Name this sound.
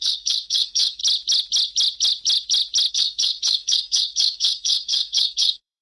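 songbird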